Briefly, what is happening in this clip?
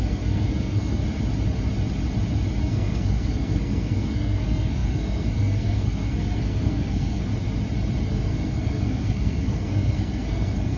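Steady low rumble of engine and airflow noise inside the cabin of a Boeing 737-900ER, with a faint high whine above it.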